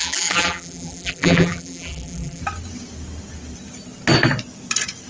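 Metal utensil knocking and scraping in a cast-iron multi-well pan as rice-flour pitha are lifted out: a few short, sharp clinks, two close together at the start, another about one and a half seconds in, and the loudest about four seconds in.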